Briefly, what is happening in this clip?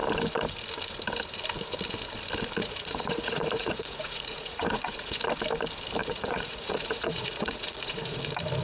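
Underwater ambience as heard through a submerged camera: scattered, irregular sharp clicks and crackles over a faint hiss.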